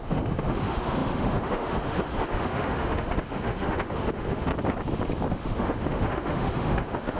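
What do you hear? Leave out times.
Wind blowing hard across the microphone: a loud, steady, rough rushing noise with no breaks.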